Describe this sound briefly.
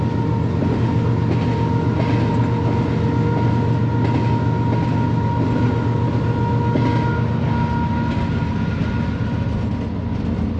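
Cab sound of a GE GEU-40 diesel-electric locomotive running at speed: a steady engine drone with wheels clicking over the rail joints.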